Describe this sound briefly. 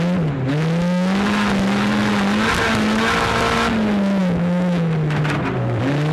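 Stock car's engine heard from inside the cockpit, running loud and revving up and falling back over and over as the car is driven hard, with a few sharp drops in revs.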